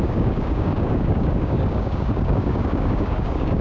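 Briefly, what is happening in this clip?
Steady wind rushing over the microphone on a boat at sea, with the wash of the water beneath; a dense, low noise with no breaks.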